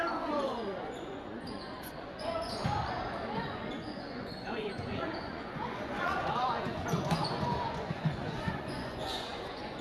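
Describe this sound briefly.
Crowd chatter and calls from spectators filling a gymnasium, with a basketball bouncing on the hardwood court now and then.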